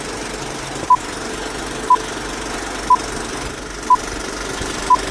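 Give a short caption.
Film-projector clatter under a film-leader countdown.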